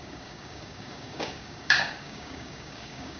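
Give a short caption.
Shrimp cooking in a covered stainless-steel pot on a gas stove: a faint steady hiss under the glass lid.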